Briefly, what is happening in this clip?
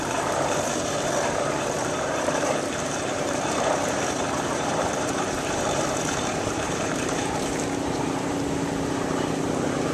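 Steady rolling noise of a recumbent bike riding along a paved path, heard from a bike-mounted camera.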